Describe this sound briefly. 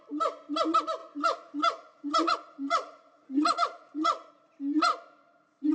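Siamang gibbons calling loudly.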